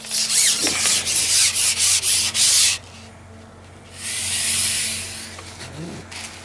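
Carbon fishing pole being shipped out, sliding through the hands and over its support with a quick run of rasping rubs, then one longer, smoother rub about four seconds in.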